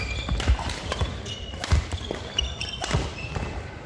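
Badminton rackets striking a shuttlecock in a doubles rally, about five sharp cracks, the loudest about three seconds in. Short high squeaks of court shoes on the wooden hall floor come between the hits.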